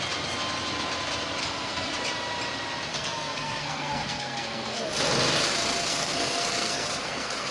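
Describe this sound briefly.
Inside a Karosa B 961 articulated city bus under way: the engine and drivetrain run steadily.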